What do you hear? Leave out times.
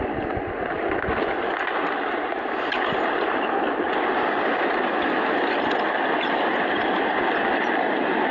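Landslide sliding into the sea: a loud, steady rushing of churning water and moving earth and debris.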